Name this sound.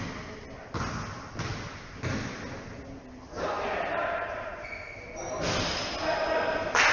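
basketball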